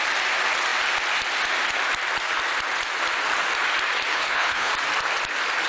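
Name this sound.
audience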